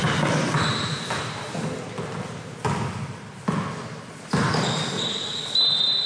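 Basketball bouncing on a hardwood gym floor during play, separate sharp bounces ringing in the large hall's echo.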